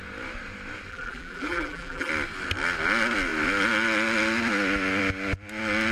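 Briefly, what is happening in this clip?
Honda CRF150R four-stroke single-cylinder motocross engine racing, heard close up from a camera mounted on the bike. Its pitch rises and falls repeatedly as the throttle opens and closes.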